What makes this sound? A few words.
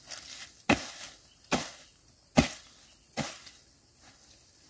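hoe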